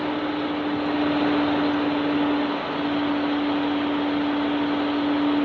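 A camper van's engine running as the van creeps forward up onto plastic leveling blocks under its front wheel, with a steady hum that breaks briefly about two and a half seconds in.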